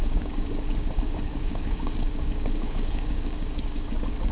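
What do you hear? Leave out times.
Small Honda outboard motor running steadily at trolling speed, with water churning and gurgling around the stern.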